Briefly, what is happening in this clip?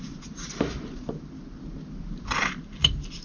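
A carving knife cutting into wood by hand: quiet, irregular short cuts, clicks and brief scrapes, a few sharper ones standing out.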